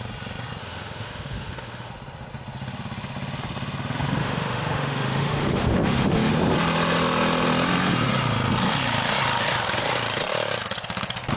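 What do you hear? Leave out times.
Dirt bike engines revving and passing close by, with pitch rising and falling with the throttle.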